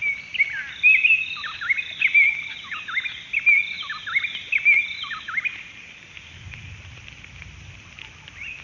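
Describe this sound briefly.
Robin-chats singing in bouts of rich, rapid, sliding whistled phrases.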